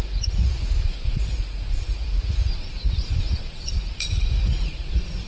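Birds chirping and calling in the distance over a low, uneven rumble. A single sharp metallic clink with a brief ring sounds about four seconds in.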